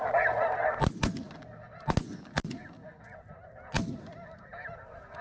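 A volley of about six shotgun shots from several hunters, in quick pairs over the first four seconds. Behind them a flock of snow geese is calling, loudly at first, then fainter after the first shots.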